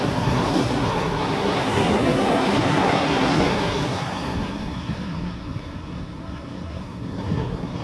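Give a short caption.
Ocean surf breaking on a sandy beach, a loud rushing wash that swells and fades in long surges, with a lull between them.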